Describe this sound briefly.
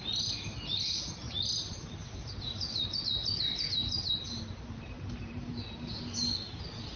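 Forest birds singing: faint, rapid series of high chirps and short trills that come in bursts, one after another, over a low background hiss.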